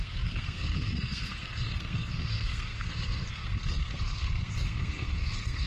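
Wind buffeting the microphone: an uneven low rumble over a steady high hiss.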